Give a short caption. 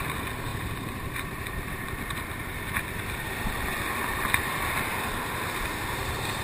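Yamaha MT-07's parallel-twin engine running as the motorcycle is ridden, with wind rushing over the microphone.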